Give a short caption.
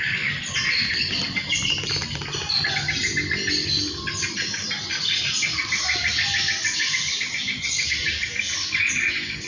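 Many small birds chirping and trilling without pause.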